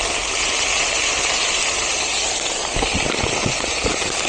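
Irregular crinkling and crackling of a thin plastic seasoning sachet being handled and folded shut, starting about halfway in, over a steady high background hiss.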